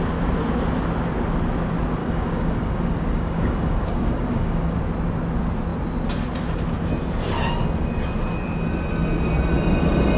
ambiance enregistrée lors du tournage le 3° jours en novembre, Decembre 2009
Grenoble, France